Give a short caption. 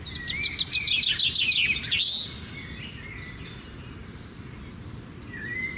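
Birdsong: several birds chirping and whistling.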